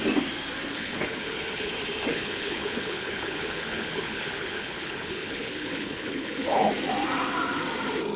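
Water running from a bathroom sink tap while hands are washed under it, steady throughout, then shut off abruptly near the end.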